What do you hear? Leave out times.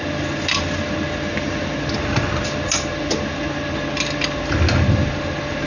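Hands working the lid and wing-nut clamps of an All American aluminium pressure canner.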